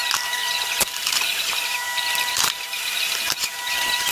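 Small sharp clicks and taps, about five in all at uneven intervals, as a screwdriver works on a servo's mounting screws and the plastic servo is handled out of a small RC helicopter's frame, over a faint steady hiss and high hum.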